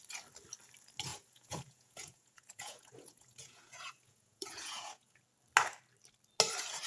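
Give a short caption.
Metal ladle stirring a thick stew in a nonstick wok, in a run of short scrapes and clinks against the pan.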